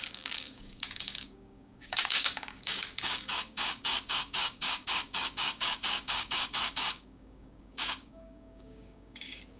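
Aerosol fixative can (Helmar Crystal Kote workable matte) spraying in a run of short, rapid bursts, about four a second for some four seconds, with one last burst a second later; a few sharp clicks come just before the spraying starts.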